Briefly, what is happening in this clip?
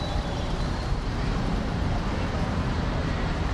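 Steady road-traffic noise on a city street, with a heavy low rumble throughout.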